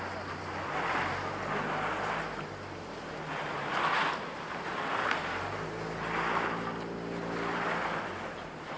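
Plastic water kegs dragged on ropes over brick paving, a continuous scraping rumble with fabric rubbing over the microphone, swelling about once a second with each stride. A low steady hum runs underneath, growing stronger and richer from about five and a half seconds in.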